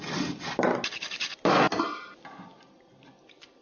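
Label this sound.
dishes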